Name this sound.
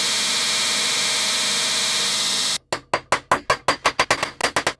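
belt grinder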